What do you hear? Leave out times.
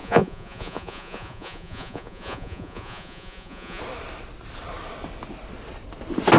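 Car doors of a 2022 Hyundai Elantra being shut.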